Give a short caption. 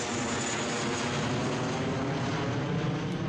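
A low-flying airplane passing overhead: a steady, loud engine noise that fills the whole stretch, with a sweeping, phasing tone that dips and rises again as the plane goes over.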